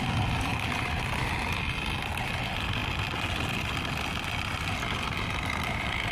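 Small electric gear motor of a toy RC dump truck whirring steadily as it drives over rocky dirt, getting a little louder near the end.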